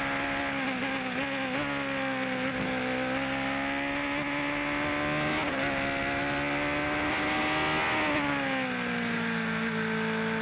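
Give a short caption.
Onboard sound of a single-seater race car's engine at high revs.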